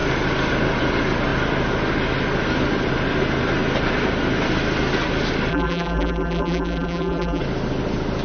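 Steady low rumble and hum of vehicles heard from inside a car's cabin, with an electric commuter train passing over the level crossing.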